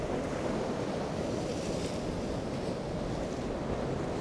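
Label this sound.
ocean waves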